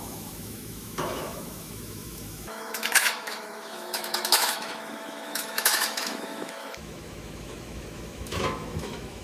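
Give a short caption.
Clunks and rattles of sheet metal as the fan-grille top of an air-conditioning condensing unit is unfastened and lifted off.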